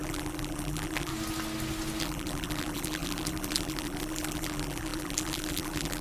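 Steady rain, with many separate drops ticking close by. A steady low hum runs under it.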